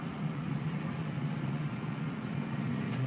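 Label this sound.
bus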